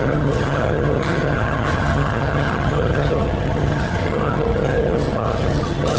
on the stairs below Via Capuano, weekend night, sound of a TV through an open window, someone climbs up the stairs and enters a door.
(SD702, AT BP4025)